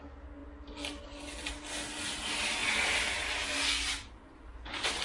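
Clear protective plastic film being peeled off the clear lid of a Bambu Lab AMS: a dry tearing rustle lasting about three seconds, then a shorter rustle of the film near the end.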